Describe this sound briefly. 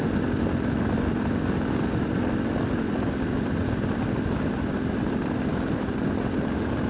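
Motorcycle engine running steadily under way, over a constant rush of wind and road noise.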